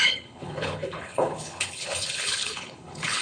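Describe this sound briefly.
Water poured from a mug and splashing over a flat metal tawa as it is rinsed and rubbed by hand.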